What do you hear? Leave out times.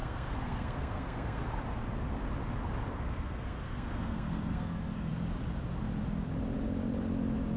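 Steady road and traffic noise of a car driving in city traffic, with a constant low rumble.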